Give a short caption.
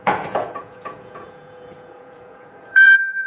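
A steel ladle stirring a thin rice and vegetable mixture in an aluminium pressure cooker, knocking against the pot now and then, over a faint steady hum.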